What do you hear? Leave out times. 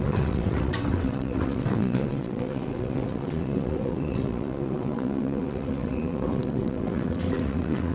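Steady low rumble of a navy ship's machinery and ventilation, with faint steady hums and scattered clicks and knocks from footsteps and handling.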